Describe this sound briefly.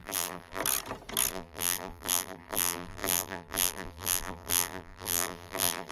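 A cordless drill's wire brush wheel runs briefly and cuts off.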